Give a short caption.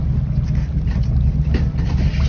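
Fishing boat's engine running with a steady low rumble, wind buffeting the microphone, and a few faint clicks.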